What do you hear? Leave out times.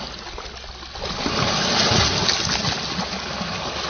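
Water splashing and sloshing as an Asian elephant rolls and plays in a muddy river.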